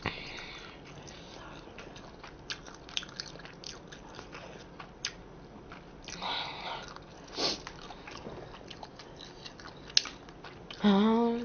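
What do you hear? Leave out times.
Close-miked eating of Chicken Curry Buldak stir-fried instant noodles: chewing full of small wet mouth clicks.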